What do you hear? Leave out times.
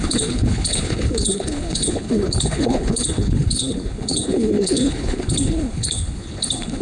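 A flock of pigeons cooing, many low throaty calls overlapping.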